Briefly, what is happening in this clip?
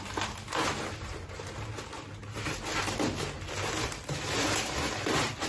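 Plastic mailing bag crinkling and rustling as it is handled and worked at with a cutter, with a handful of sharper crackles.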